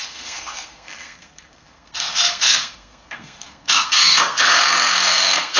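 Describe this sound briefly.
DeWalt cordless drill driving screws into the wooden frame of a picnic table: a few short bursts of motor whine.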